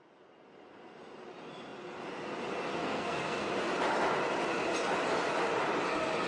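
New York City subway train (7 line) pulling into an underground station. Its rumble grows steadily louder as it approaches, becomes suddenly louder about three and a half seconds in, then holds as a loud, steady rush of wheels on rails as the cars pass.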